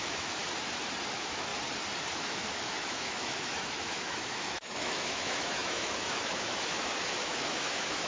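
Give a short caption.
Waterfall cascading down a sloping rock face close by, a loud, steady rush of white water.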